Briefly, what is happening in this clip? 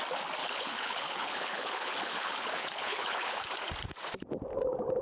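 Small mountain stream running over rocks, a steady close rush of water at the surface.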